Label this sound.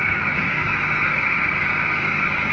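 frying food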